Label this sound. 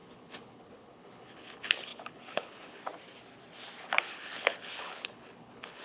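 pen writing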